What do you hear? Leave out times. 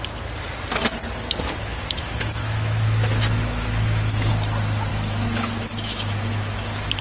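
European goldfinches of the large Carduelis carduelis major form calling: scattered short high chirps and twitters.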